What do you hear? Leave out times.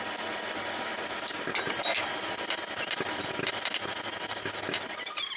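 Vegetable peeler scraping down raw carrots in quick repeated strokes.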